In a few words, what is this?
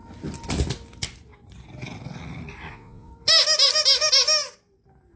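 squeaky toy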